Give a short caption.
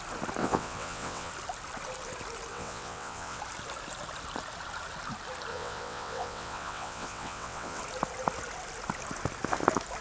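Small brook flowing steadily with a soft trickling, gurgling rush of water.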